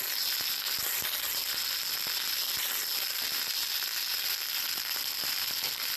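Chicken breast sizzling as it pan-sears in hot oil in a nonstick frying pan. A slotted spatula gives a few sharp clicks against the pan about a second in.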